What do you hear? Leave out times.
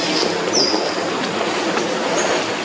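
Outdoor ambience.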